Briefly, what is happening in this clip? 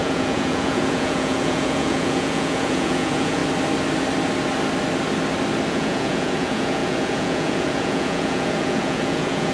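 Steady hum of a powered-up Amera Seiki TC4L CNC turning center, an even mechanical drone with a constant low tone.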